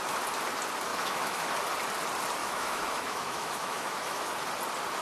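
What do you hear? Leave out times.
Steady heavy rain falling, an even, unbroken hiss with scattered sharper drop hits.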